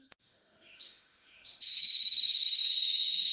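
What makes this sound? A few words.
ashy tailorbird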